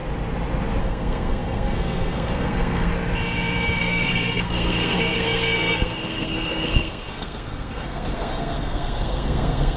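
Engine and road noise of a moving vehicle in traffic, with two long vehicle horn blasts back to back, at different pitches, from about three seconds in to about seven seconds in.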